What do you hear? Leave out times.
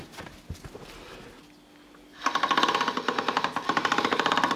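Hand-cranked pasta machine rolling out a sheet of lasagne dough.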